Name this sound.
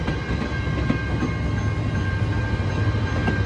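passenger train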